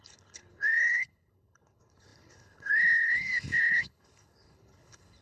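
A person whistling twice: a short rising whistle about a second in, then a longer one about three seconds in that rises and wavers up and down before cutting off.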